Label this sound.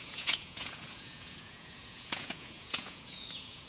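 stake pounding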